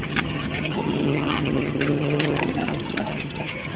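A bird cooing, one low, drawn-out call through the middle, with small ticks scattered around it.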